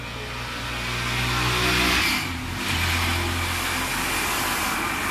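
An engine running: a low, steady hum that changes pitch about two seconds in, under a rushing noise that swells and then eases.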